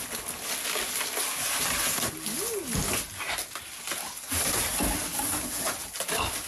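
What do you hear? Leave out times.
Crumpled brown kraft packing paper and cardboard rustling and crackling as they are pulled from a shipping box, in irregular handfuls.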